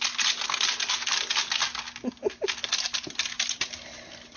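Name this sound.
rustling fabric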